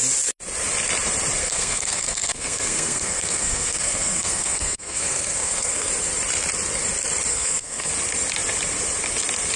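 Chicken and onions sizzling as they fry in a metal pot over a wood fire, a steady high hiss with small clicks and crinkles from the ladle and a spice packet. The sound cuts out briefly four times.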